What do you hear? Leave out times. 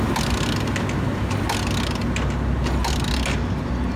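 Road traffic: motor vehicle engines running steadily, their hum shifting as vehicles come and go.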